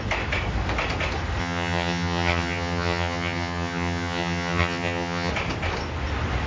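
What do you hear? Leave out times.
JR Shikoku 2700 series diesel train passing close by over points and rail joints: engine rumble and a run of wheel clicks and clacks.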